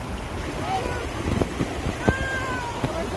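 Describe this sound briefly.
Water rushing steadily over rocks in a shallow stream.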